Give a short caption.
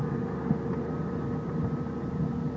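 Tractor engines working under load in a field: first a tractor driving a power harrow and seed drill.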